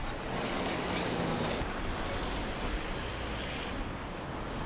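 Steady wind rumble on the microphone with a BMX bike rolling across concrete, and a short sharp squeak near the end.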